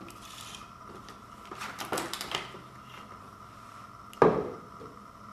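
Plastic microwave popcorn maker with a silicone lid being handled: a quick rush of clicks and rattles around one and a half seconds in, then one loud thump about four seconds in as it is set down on a wooden floor.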